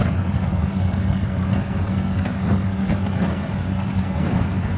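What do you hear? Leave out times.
Ashok Leyland Ecomet truck's diesel engine running steadily at cruising speed under road noise, heard from inside the cab.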